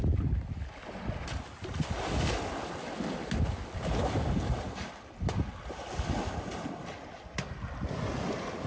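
An African elephant splashing the shallows with its trunk, water slapping and sloshing in irregular surges with a few sharp smacks. Wind buffets the microphone.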